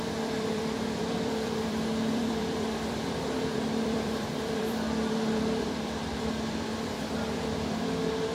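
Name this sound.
machine hum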